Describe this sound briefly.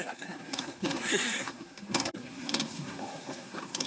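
Cabin noise inside an off-road vehicle driving over a rough grassy track: a steady engine hum under repeated knocks and rattles from the bodywork, with brief voices.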